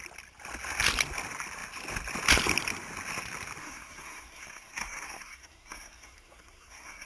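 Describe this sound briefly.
Paddle strokes splashing and river water rushing past a small paddled boat.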